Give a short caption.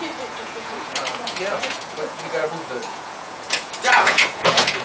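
Background chatter of several people, with occasional knocks and clatter of equipment being handled.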